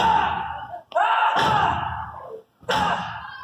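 Three sudden, loud bursts of amplified show sound in an open-air stunt arena, each with a deep low end and a voice-like pitch, each fading out over about a second.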